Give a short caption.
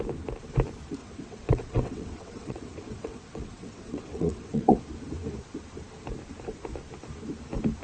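Water lapping against a kayak hull at sea, with irregular knocks and taps on the boat.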